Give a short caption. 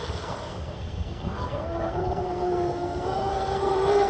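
Pro Boat Blackjack 42 RC boat's electric motor whining at speed on the water.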